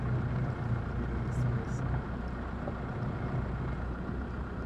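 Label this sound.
vehicle engine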